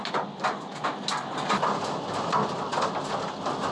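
Hailstones and heavy rain falling on pavement and parked cars: a steady hiss with many small, irregular impacts.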